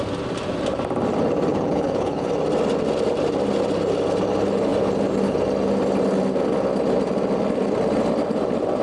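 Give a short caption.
Homemade milling machine driven by a treadmill motor running steadily, with its spindle turning.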